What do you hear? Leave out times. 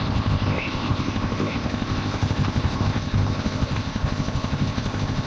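Engine-driven, home-built circular saw bench running steadily as its blade rips sengon timber into boards.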